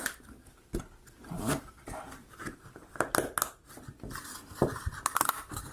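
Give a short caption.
Laser-cut plywood model parts clicking, knocking and scraping as a panel is pressed onto a tab-and-slot frame: a run of irregular sharp taps.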